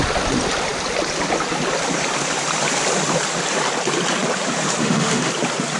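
Shallow creek water running over rocks, with splashing and a few sharp knocks near the end as a kayak is hauled through a narrow reed-choked channel.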